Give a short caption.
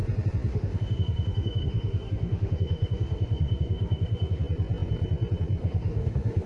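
Motorcycle engine running steadily, heard from the bike, with an even pulsing note.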